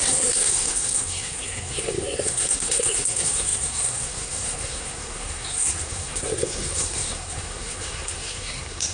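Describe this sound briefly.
A flock of pigeons feeding, cooing in short low calls at irregular intervals.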